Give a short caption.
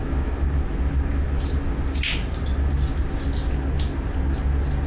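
Water poured from a plastic dipper over a wet baby monkey, running off and dripping into a plastic tub. Irregular drips and small splashes.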